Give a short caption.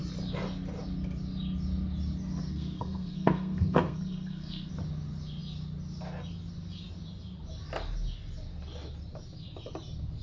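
Small birds chirping over and over, with a steady low hum underneath and a few sharp clicks.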